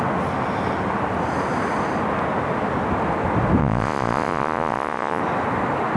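Steady low outdoor rumble of distant traffic, with breeze on the microphone and one brief louder low buffet a little before four seconds in.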